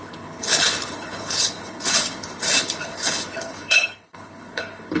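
Metal tongs tossing shredded cabbage and carrot coleslaw in a glass bowl: a run of soft rustling strokes about every half second, then a sharp clink of the tongs against the glass about four seconds in.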